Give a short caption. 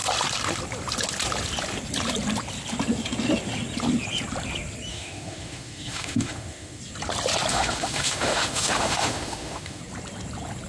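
Hands digging and scooping in shallow mud and water: irregular squelches, slaps and sloshes, some coming in short flurries.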